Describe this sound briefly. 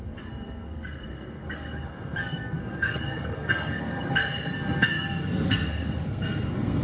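Metrolink passenger train pulling into the station, growing louder as it nears. Its steel wheels click over the rails and squeal in high tones as the bilevel coaches roll past under braking.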